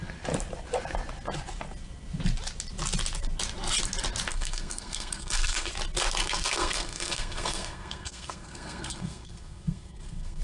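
A Topps Gypsy Queen trading-card pack wrapper being torn open and crinkled by gloved hands. The tearing and crinkling are loudest about five to seven seconds in.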